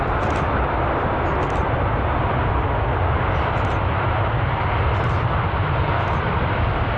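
Airbus A380 jet engines running loud and steady on its landing rollout across a wet runway, with a deep rumble underneath.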